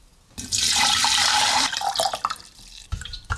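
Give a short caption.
A steel rod clinks against a glass jar.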